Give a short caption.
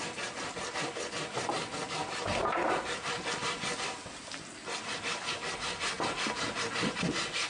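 A hand tool rubbing across wood in rapid, repeated strokes, stopping briefly a few times.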